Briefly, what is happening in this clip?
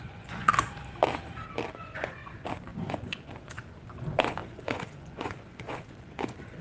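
Close-miked chewing of rice and ridge gourd curry: a steady run of short, wet clicks and smacks from the mouth.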